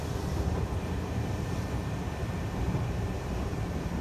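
Steady low rumble of a Shibayama Railway 3500-series electric train running along the line, heard from inside the passenger car.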